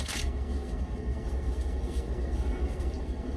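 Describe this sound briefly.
Steady low vehicle rumble heard inside a truck cab.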